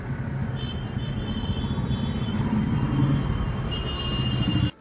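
Busy street traffic: scooters and cars passing in a steady din, with high tones coming and going. It cuts off suddenly about four and a half seconds in.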